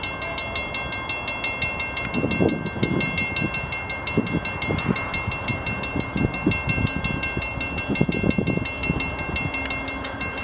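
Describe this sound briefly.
Amtrak P42 diesel passenger locomotive on the move.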